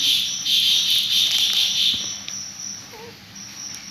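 High-pitched insect trilling, in bouts that fade out about halfway through, with a thinner steady high tone near the end. A few faint crinkles of the plastic bag.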